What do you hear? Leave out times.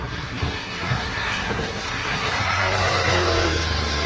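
Open-wheel hillclimb race car's engine revving hard up the mountain road, its pitch rising again and again as it pulls through the gears.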